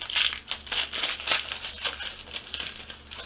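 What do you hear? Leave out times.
Foil wrapper of a trading card pack crinkling and tearing as it is opened by hand, with irregular crackles throughout and a few soft knocks.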